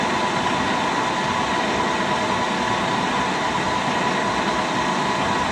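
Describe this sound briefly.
Vertical milling machine running steadily as a Woodruff keyseat cutter is fed slowly into a one-inch cold-rolled steel shaft. It makes an even hum with a faint steady tone over the noise of the cut. The cutter is an old used one that the machinist takes to be a little dull.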